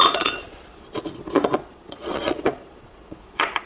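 An ice cube clinking against the inside of a silver wine cup as it is lifted out, with one bright ringing clink just after the start, followed by lighter knocks and taps as the ice is handled and set down on a hard countertop.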